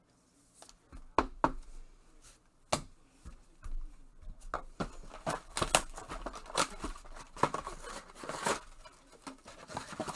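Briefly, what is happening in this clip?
Trading card packs being handled and torn open: wrappers crinkling and tearing.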